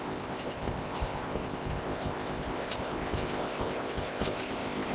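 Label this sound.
water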